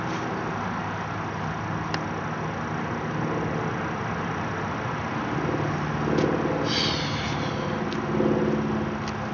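Steady low hum of an engine out of sight, louder between about five and a half and eight and a half seconds in. A short high chirp comes about six and a half seconds in.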